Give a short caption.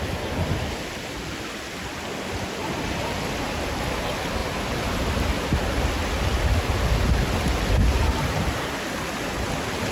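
Steady rush of a fast-flowing creek running high.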